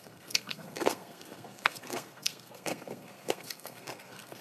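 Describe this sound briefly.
Close-miked eating: two people chewing and crunching grilled pork belly in lettuce wraps with kimchi, full of wet mouth clicks and crisp crunches.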